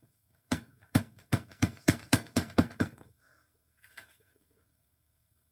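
A hand-carved rubber stamp tapped repeatedly on a black ink pad to ink it: about nine quick, sharp taps, roughly four a second, over two and a half seconds, then a faint scuff as it is set down.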